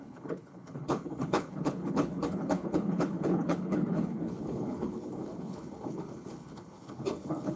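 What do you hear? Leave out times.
1916 Ransomes, Sims & Jefferies steam traction engine driving past at close range, a rumble of its running gear with irregular sharp knocks and clanks from the engine and gearing.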